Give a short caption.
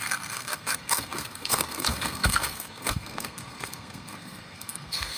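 Fibrous strips being torn and peeled from cut plant stalks: several rasping tears, with sharp loud snaps in between.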